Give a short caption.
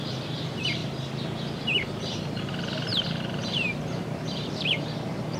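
Red-cowled cardinal singing.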